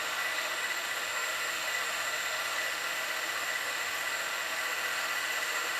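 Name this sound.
rotary tool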